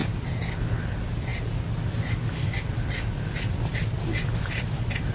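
Scissors snipping through sock fabric in a faint, steady series of short crisp cuts, about two or three a second, with one louder snip right at the start.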